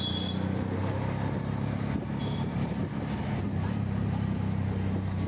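Auto-rickshaw's small engine running steadily as it drives, a low drone heard from inside the open passenger cabin over road noise, with two brief high chirps early on and about halfway.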